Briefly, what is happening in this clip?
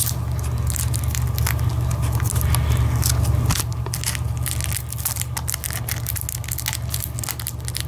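Plastic shrink wrap on a Blu-ray case crinkling and tearing as fingers pick and pull at it, a run of irregular sharp crackles. A steady low hum runs underneath.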